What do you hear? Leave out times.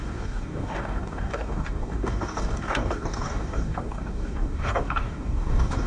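Wind on the microphone and choppy water slapping against a small boat's hull: a steady low rumble with scattered splashes and knocks.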